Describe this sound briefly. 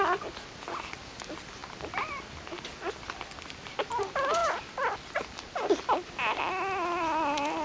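Newborn pit bull puppies whimpering and squealing in wavering high cries.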